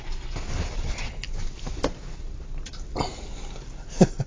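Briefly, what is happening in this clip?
Seafood boil being eaten by hand: crab and lobster shells cracking and being picked apart, with wet chewing. It comes as an irregular string of clicks and crackles.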